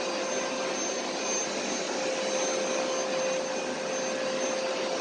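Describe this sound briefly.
Hoover SmartWash FH52000 upright carpet shampooer running steadily while it is pushed and pulled over carpet to wash and suck up a stain. Its motor gives a steady hum with a thin high whine over a rushing hiss.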